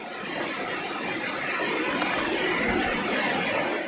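Floodwater rushing across a flooded street: a steady, even wash of water noise that swells in at the start and fades out near the end.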